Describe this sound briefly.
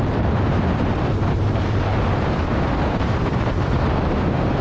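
Harley-Davidson V-twin motorcycle engine running steadily underway, with heavy wind noise on the microphone.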